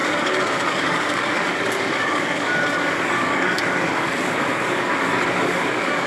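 Steady road noise of a car driving along a dirt road, heard from inside the cabin: a constant rush of tyres on the dirt surface over a low engine hum.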